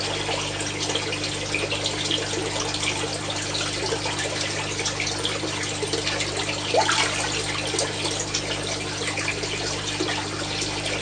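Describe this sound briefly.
Koi splashing and sucking at the water surface as they feed from a hand, over steadily running water and a steady low hum. Several louder splashes break through now and then.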